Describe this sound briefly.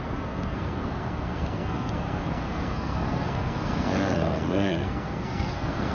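Steady city traffic noise with a low hum underneath.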